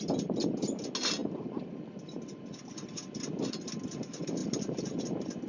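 An engine running steadily at idle, with scattered sharp clicks over it.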